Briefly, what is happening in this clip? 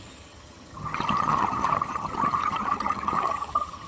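Scuba diver breathing through a regulator underwater.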